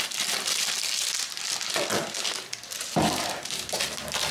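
Plastic wrap crinkling and rustling as a rolled diamond-painting canvas in its plastic sleeve is handled and packed into a tall cardboard box, with a thump about two and a half seconds in.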